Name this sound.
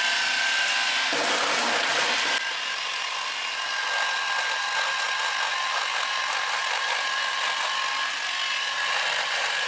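electric shaver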